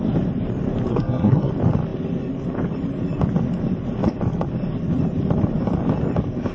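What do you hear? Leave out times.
Mountain bike riding over a rough dirt trail, heard from a camera on the handlebars: a steady rumble of tyres and rattling of the bike, with many small knocks as it bumps over the ground, and wind on the microphone.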